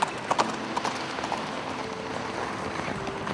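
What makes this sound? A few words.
horse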